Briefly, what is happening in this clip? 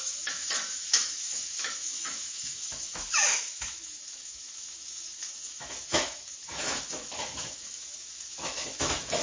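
Sliced ginger and onion sizzling in hot oil in a stainless steel pan, a steady hiss.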